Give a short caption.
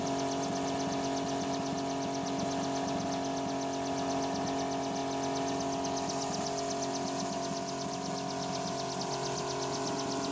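MH-1 helicopter's engine and main rotor running steadily on the ground, a continuous mechanical drone at constant pitch, with the rotor turning at speed for a blade track check.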